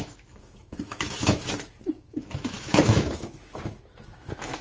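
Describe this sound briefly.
An Alaskan Malamute tearing apart a cardboard box with its teeth and paws: irregular bursts of ripping and crunching cardboard, with short pauses between.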